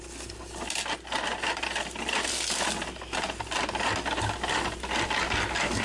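Rapid plastic clicking and rattling from a Bruder toy side-loading garbage truck's compactor as its hand crank is turned, driving the garbage down into the body. The clicking is sparse at first, then thick and fast from about a second in.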